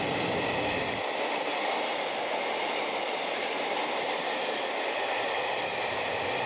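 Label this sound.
freight train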